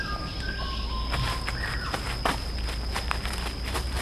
Hualong Ln., Yuchi Township, 南投縣 - Bird calls
Birds singing, face the woods, Dog
Zoom H2n MS+ XY
Puli Township, 華龍巷164號